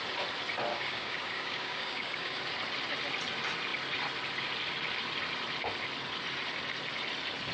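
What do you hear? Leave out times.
Pieces of poultry frying in hot oil in a stainless steel pot.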